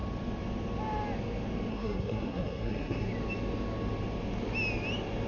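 Steady drone of construction machinery engines running, with a few short high chirps over it, the loudest about four and a half seconds in.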